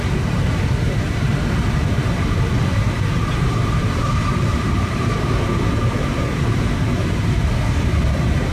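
Swiss passenger train running at speed, heard from inside the coach: a steady low rumble of wheels on rails with a faint whine in the middle.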